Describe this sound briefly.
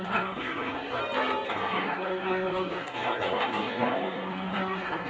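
Change ringing on a heavy ring of church bells in the tower, heard from the ringing chamber below: a steady, continuous run of overlapping bell strikes, each bell ringing on.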